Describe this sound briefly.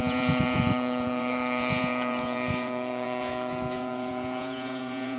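The DLE 35cc single-cylinder two-stroke petrol engine and propeller of a radio-controlled Spitfire model in flight, a steady engine drone.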